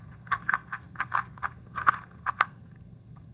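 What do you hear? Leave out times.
GAN 249 V2 M magnetic 2x2 speed cube being turned quickly during a solve: an irregular run of short clicks and clacks as the layers snap into place.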